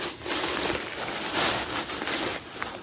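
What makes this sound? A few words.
footsteps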